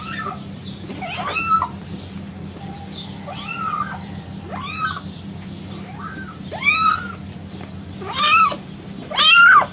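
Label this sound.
kitten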